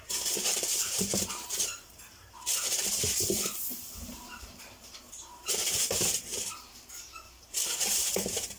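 A chinchilla dust-bathing in fine rodent bathing sand in a plastic tub: four bouts of rolling, each about a second long, with the sand hissing and rustling and a few thumps, separated by short pauses.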